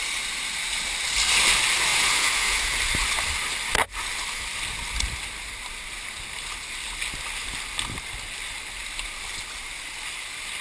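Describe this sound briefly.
Whitewater rushing in a river rapid, heard from a camera at water level on a stand-up paddleboard, with water splashing around the board.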